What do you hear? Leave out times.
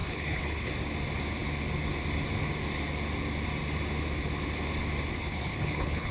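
Suzuki outboard motor running steadily at cruising speed, a constant drone with the rush of the wake water over it.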